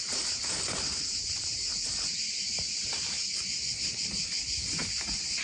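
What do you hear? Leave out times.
A steady, high-pitched chorus of insects chirring without a break, with scattered light rustles and snaps of leaves and bean pods being handled and picked.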